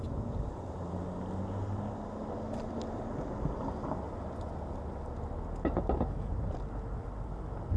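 Hiboy S2 Pro electric kick scooter riding along the street: a steady road-and-tyre rumble with wind on the microphone. A quick cluster of sharp knocks comes about six seconds in, and a single thump near the end.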